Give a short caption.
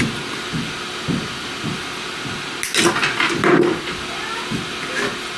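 Hand-tool handling: an auto wire stripper and solid copper wire being worked, giving scattered small clicks and knocks.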